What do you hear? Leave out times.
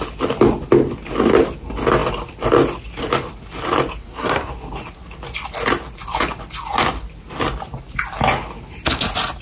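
Ice being bitten and chewed close to the microphone.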